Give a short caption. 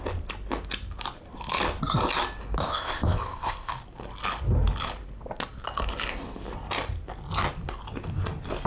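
Close-miked chewing of crispy fried food, with many sharp, irregular crunches.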